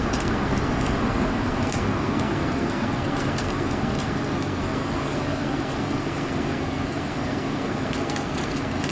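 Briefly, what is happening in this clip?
Scissors snipping through a sheet of press-and-seal plastic wrap, heard as scattered faint clicks and snips over a steady low room hum from a fan or air conditioning.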